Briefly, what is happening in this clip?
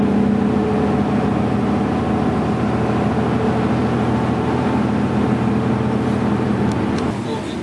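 Cabin sound of a moving route bus: the engine running steadily under a wash of road noise.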